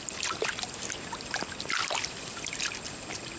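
Light splashing and dripping of water, with scattered crackly clicks and one sharper splash about one and a half seconds in, over a steady high-pitched insect drone.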